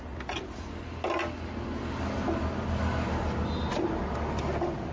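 Several sharp hard-plastic knocks and clacks as the separated car headlight lens and housing are handled and knock together, the loudest about a second in, over a steady low hum.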